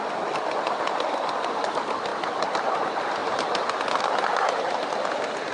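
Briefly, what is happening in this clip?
7¼-inch gauge miniature train running along the track, heard from on board.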